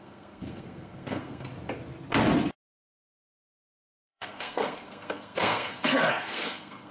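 Clunks and knocks from a coin-operated laundry machine's door and controls. A loud single knock comes about two seconds in, then a short silence. After that comes a run of clunks and rattles as the door is handled.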